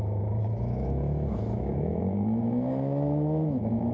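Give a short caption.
Motorcycle engine pulling away.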